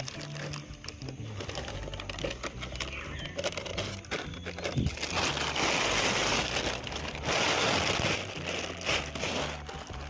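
Plastic bag rustling and crinkling as it is handled and pulled off the pot. The crinkling gets loudest in two stretches a little past the middle.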